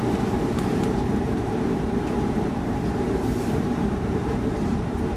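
Steady low hum and rumble inside an X10 electric commuter train car as it stands at a platform.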